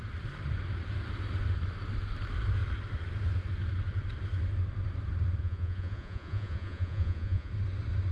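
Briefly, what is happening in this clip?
Whitewater rapids rushing around a kayak, heard close to the water from the boat.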